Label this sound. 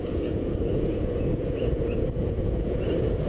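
wind noise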